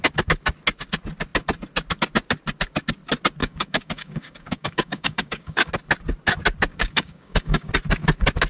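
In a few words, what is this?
digging tool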